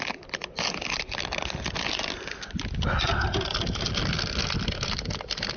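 Crinkling and clicking handling noise from hands working a gummy worm out of a plastic candy bag and onto a Ned rig hook. From about two and a half seconds in, a low rumble of clothing rubbing against the camera.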